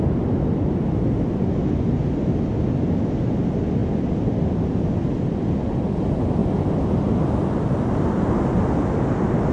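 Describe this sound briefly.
Heavy ocean surf breaking on a sand beach: a steady low rumble of waves.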